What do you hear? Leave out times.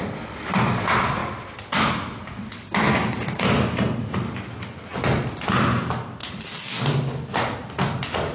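Irregular knocks and thumps of an aluminium LED profile being pressed up into place against a ceiling.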